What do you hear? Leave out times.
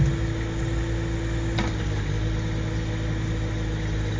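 Bobcat E10 mini excavator's diesel engine running steadily under load, with a steady hydraulic whine that dips and shifts as the arm works.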